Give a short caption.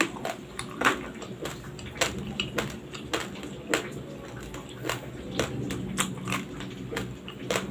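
Close-up chewing of raw, uncooked Dinurado white rice: a dense run of sharp, dry crunches.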